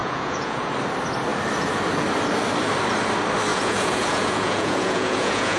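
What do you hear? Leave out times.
Electric train approaching on the line, its running noise growing steadily louder.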